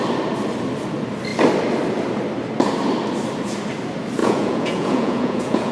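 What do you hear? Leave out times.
Tennis ball struck by rackets in a rally.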